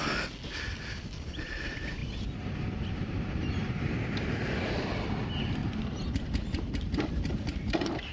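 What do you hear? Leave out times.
Motorcycle with a flat battery being clutch-started rolling downhill: wind and tyre noise build as it gathers speed.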